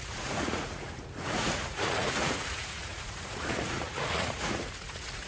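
Rustling and swishing of camping gear and dry leaf litter as a camper moves about packing up, in uneven swishes every second or so.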